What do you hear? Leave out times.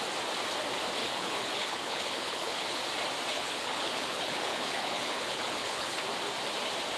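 Heavy rain pouring steadily onto a waterlogged yard and street, an even hiss that doesn't let up.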